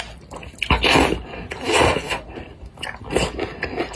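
A person slurping wide alkaline noodles from spicy broth, with two loud slurps about a second and two seconds in. Softer wet chewing follows.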